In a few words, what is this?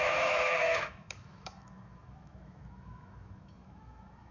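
water pump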